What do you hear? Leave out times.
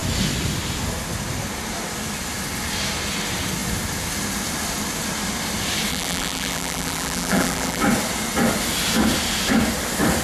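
Steam locomotives LMS 8F 48151, Jubilee 45699 and Royal Scot 46115 drawing slowly into a station, hissing steam.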